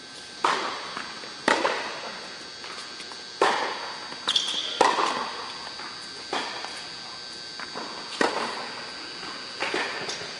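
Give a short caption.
Tennis rallies on an indoor court.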